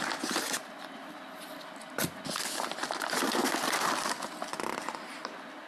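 Foil-lined plastic treat pouches crinkling and rustling as they are handled in a cardboard box: a short burst, a pause, then a longer, louder stretch that peaks about three and a half seconds in.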